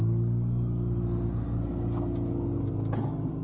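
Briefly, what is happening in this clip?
Engine of a Polaris side-by-side UTV running as it rolls slowly past.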